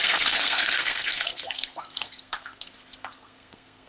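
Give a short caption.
Water gushing into a glass tank, filling it.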